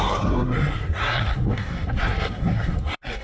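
A runner's hard breathing on an uphill road climb, about two breaths a second, with wind buffeting the microphone.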